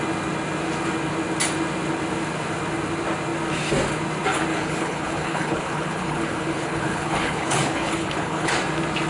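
A few short clinks and taps of a metal spoon against a glass cup and ceramic dishware, about five in all, the loudest about four seconds in, over a steady low hum.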